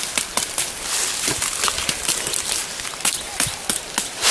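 Dry leaf litter and twigs crackling and snapping underfoot and under handling: many irregular sharp clicks, with a louder rustle near the end.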